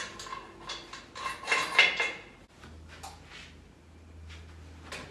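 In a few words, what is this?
metal parts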